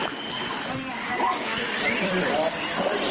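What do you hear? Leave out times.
Radio-controlled monster trucks' electric motors whining and revving up and down as the trucks drive through wet mud, with scattered knocks from the trucks.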